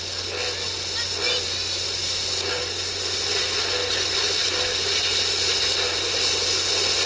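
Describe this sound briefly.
Subway train running, loud rattling wheel-and-rail noise with a steady high metallic wheel squeal, building gradually.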